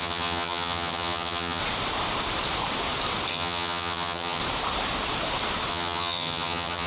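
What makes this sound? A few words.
rain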